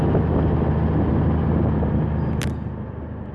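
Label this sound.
bulldozer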